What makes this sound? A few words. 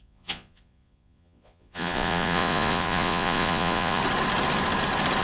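sewing machine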